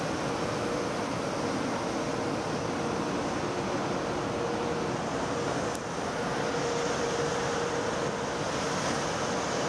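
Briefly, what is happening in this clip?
EH200 electric freight locomotive moving off under power.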